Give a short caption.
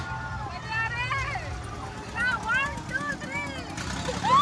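Riders on a fast-turning fairground wheel shrieking and whooping.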